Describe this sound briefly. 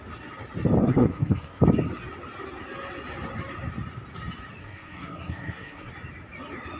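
BTPN tank wagons of a goods train rolling past, with a steady high tone running underneath.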